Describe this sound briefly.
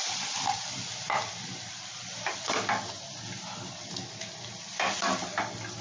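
A spoon scraping and knocking against a cooking pan as the freshly cooked grated-carrot stir-fry is served out, with scattered sharp knocks.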